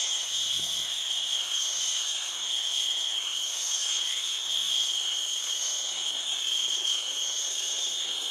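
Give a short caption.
Steady chorus of insects, several high-pitched drones held unbroken and layered over one another.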